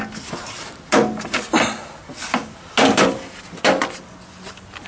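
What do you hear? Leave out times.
Plastic Christmas tree clips popping out one after another as a hard plastic Jeep Wrangler YJ half-door panel is pried off with a plastic trim tool: a string of sharp snaps and knocks at irregular intervals, with the panel rattling against the door.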